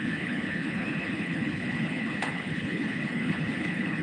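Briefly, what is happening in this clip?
Commercial gas wok burner running steadily under a wok of hot oil.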